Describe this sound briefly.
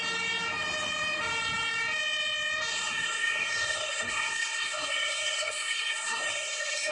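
Fire engine's two-tone siren (German Martinshorn) passing by, alternating between a high and a low note.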